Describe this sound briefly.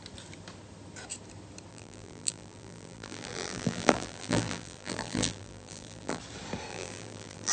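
Small quadcopter handled and set down with scattered clicks and knocks.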